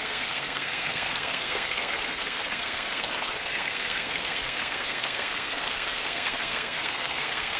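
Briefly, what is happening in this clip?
Heavy monsoon rain together with rushing runoff and floodwater, a steady even hiss that holds without a break.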